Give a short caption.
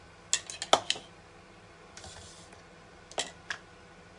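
A spoon tapping and scraping puréed carrot out of a blender jar into a steel saucepan, the spoon, jar and pan rim clinking together.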